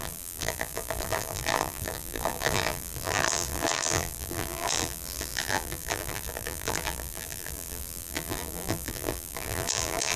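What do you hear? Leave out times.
Littlest Pet Shop plastic toy figures and playset pieces being handled and set down: scattered light clicks and taps of plastic on plastic.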